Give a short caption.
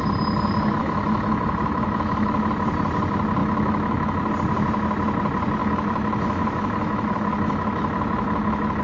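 Cummins ISL9 diesel engine of a NABI transit bus, heard on board, running under way with a steady whine over the engine roar.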